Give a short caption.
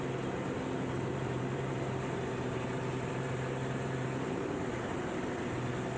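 Piston engine and propeller of an aerobatic monoplane running hard, heard from inside the cockpit with a rush of air noise. The engine note dips and recovers several times as the plane works through its manoeuvres.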